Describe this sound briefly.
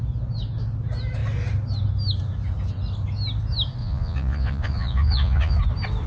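Serama chicks peeping.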